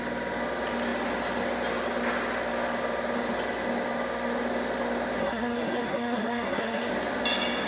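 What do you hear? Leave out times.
Steel bar bending machine running steadily with a motor hum as a long steel bar is bent around its round die.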